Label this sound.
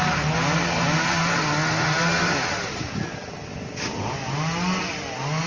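chainsaw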